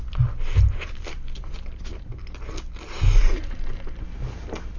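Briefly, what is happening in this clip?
A person biting into and chewing a Lotteria Hot Chicken folder burger, a folded fried-chicken burger, close to the microphone: many short crackles and wet clicks of chewing.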